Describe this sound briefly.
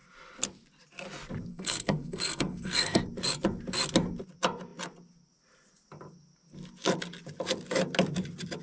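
Hand ratchet wrench clicking in repeated runs, with short pauses between them, as the bulldozer's hydraulic hose fittings are loosened for removal.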